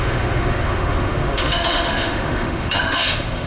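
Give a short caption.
WD-40 aerosol can spraying penetrating oil onto the exhaust's rubber hangers.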